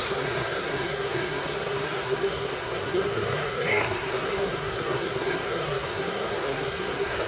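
A steady machine running noise, like a fan or blower, that starts suddenly and holds level, with one brief high chirp about three and a half seconds in.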